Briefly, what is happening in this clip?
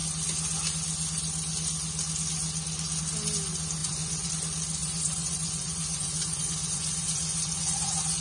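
Chicken shami kababs shallow-frying in a few tablespoons of hot oil in a nonstick frying pan: a steady sizzle.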